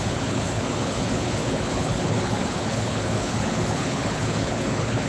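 Steady rushing noise of running factory machinery, with a low hum underneath.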